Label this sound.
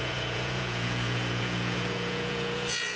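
radial arm saw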